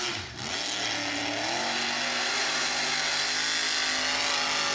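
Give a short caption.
Mud racing truck engines revving hard, the pitch climbing and falling again and again as the trucks race through the mud.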